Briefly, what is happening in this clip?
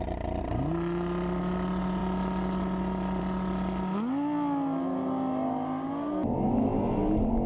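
Audi R8 V10 Spyder's V10 and Audi TT RS Roadster's turbocharged five-cylinder heard together under full-throttle acceleration.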